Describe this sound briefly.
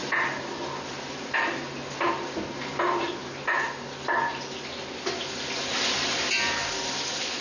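Tap water running.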